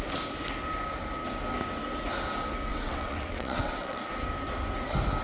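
Steady low mechanical rumble with a faint, steady high hum over it, and one sharp click about three and a half seconds in.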